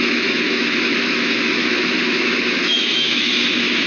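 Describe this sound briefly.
Steady rushing outdoor background noise with a faint hum, picked up by the osprey nest-cam microphone.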